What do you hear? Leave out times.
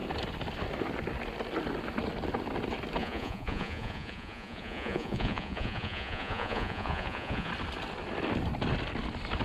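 Mountain bike rolling fast down a loose, rocky dirt trail: a steady rumble of tyres over dirt and rocks, with the bike rattling and knocking over bumps.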